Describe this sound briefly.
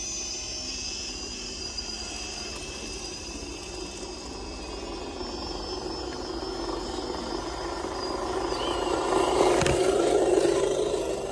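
Electric motors and gear drivetrains of scale RC rock crawlers whining as the trucks crawl over a dirt trail.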